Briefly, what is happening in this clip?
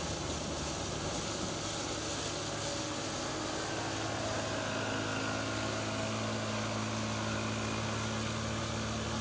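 Speedboat outboard motors running at speed over a steady rush of wind and water.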